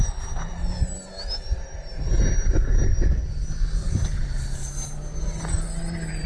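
Electric motor and propeller of a small F4U Corsair RC model plane whining in flight, the thin high pitch rising and falling several times as it passes and changes throttle. Wind rumbles on the microphone.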